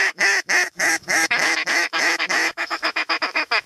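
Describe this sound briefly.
Waterfowl calling.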